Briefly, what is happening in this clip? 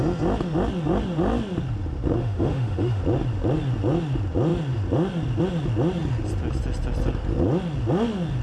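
Motorcycle being tow-started in gear behind a car: a steady rumble of engine and road noise.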